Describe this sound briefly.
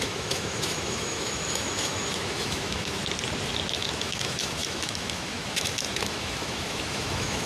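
Plastic seasoning sachet crinkling and clicking in the hands as Maggi seasoning is shaken out of it into a bowl of flour.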